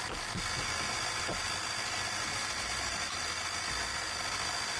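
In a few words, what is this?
stand mixer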